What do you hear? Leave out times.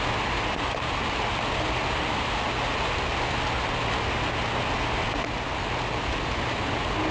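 Steady rain pouring down in a thunderstorm, with a few sharp clicks.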